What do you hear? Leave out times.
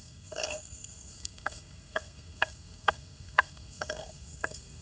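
Cleaver-style kitchen knife slicing button mushrooms on a wooden cutting board.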